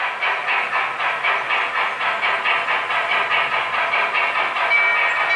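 Steam-exhaust chuffing from the onboard sound system of an MTH die-cast model of Norfolk & Western Class J 611, about four chuffs a second over a steady hiss. A thin high tone joins about four and a half seconds in.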